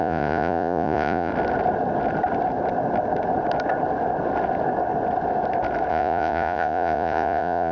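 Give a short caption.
Mountain bike riding over a rough dirt trail: a steady rolling rumble and hum with frequent sharp knocks and rattles from bumps.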